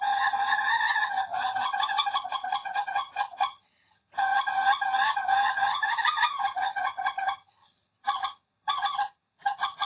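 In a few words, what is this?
goose call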